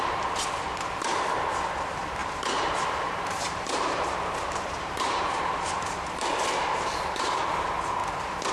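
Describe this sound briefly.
Tennis ball struck by a racket and bouncing on a hard indoor court during a groundstroke drill.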